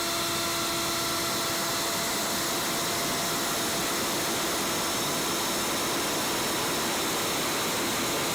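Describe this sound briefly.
A wood router working as the spindle of a CNC machine, running with a steady whine while its bit cuts a circular pocket into a wooden coaster.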